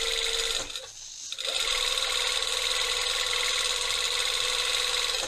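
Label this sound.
sewing machine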